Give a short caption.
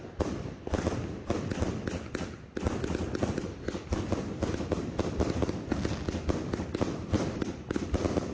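Aerial fireworks going off in rapid succession.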